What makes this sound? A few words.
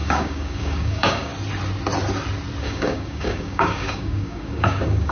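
stirring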